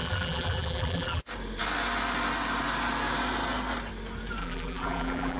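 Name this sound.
backhoe engine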